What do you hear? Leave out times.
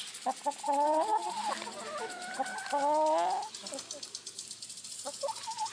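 A flock of hens clucking and murmuring in several bursts of short, rising and falling calls, with quieter stretches between.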